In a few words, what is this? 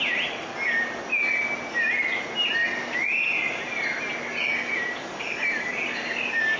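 birds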